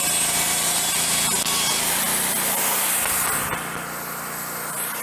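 Wood-Mizer LT15 Go portable bandsaw mill sawing a hemlock cant into boards: its engine runs under load while the band blade cuts through the wood. About three and a half seconds in, the sound drops in level and changes.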